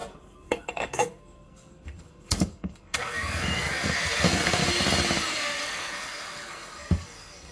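Electric hand mixer switched on about a third of the way in, its beaters running in a bowl of flour and creamed cake batter, then dying away gradually. Before that, a few clinks and knocks of metal against the stainless steel mixing bowl.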